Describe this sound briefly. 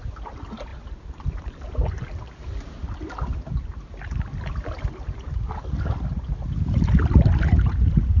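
Canoe paddle dipping into calm water.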